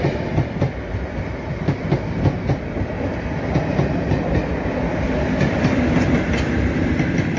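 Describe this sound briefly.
Network Rail test train hauled by Class 37 diesel locomotives passing at speed.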